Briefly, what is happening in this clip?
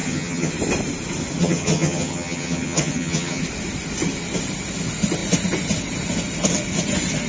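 Metlink passenger train carriages rolling past, wheels clacking over the rail joints above a steady rumble.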